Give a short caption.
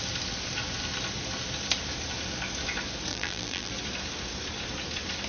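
Meat sizzling on an electric smokeless grill.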